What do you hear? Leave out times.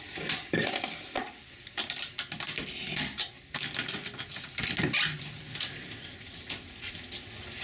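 Clicks and knocks from a house door's lock and handle being worked and the door being opened.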